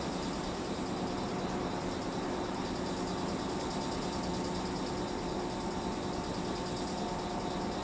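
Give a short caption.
DD16 diesel locomotive and KuMoYa 143 electric service car moving slowly, coupled together: a steady engine and machinery drone with a few constant humming tones.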